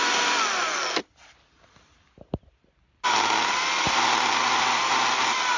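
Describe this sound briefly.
Makita electric chainsaw ripping lengthwise through a green cherry log, its motor whine sagging and wavering in pitch as the bar loads in the wood.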